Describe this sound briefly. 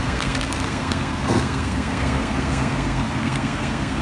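Light water splashing and lapping as a man in a life jacket paddles in a swimming pool on a ring buoy, over a steady low hum.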